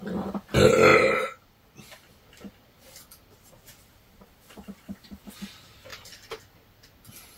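A man's loud burp about half a second in, a single belch lasting roughly half a second with a shorter, softer lead-in just before it. After it there are only faint clicks and a few low murmurs.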